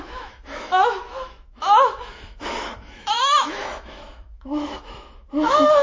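Women moaning and breathing hard during lovemaking. There is a short voiced moan about once a second, with breathy exhalations between. A higher cry rises and falls about three and a half seconds in, and a longer moan comes near the end.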